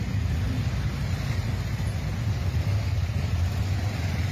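Engines of a long column of motorcycles riding slowly past at close range, blending into a steady low rumble.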